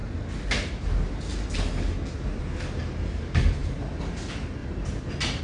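A handful of sharp household knocks and clicks from objects being handled, with one heavier knock a little past halfway, over a steady low rumble.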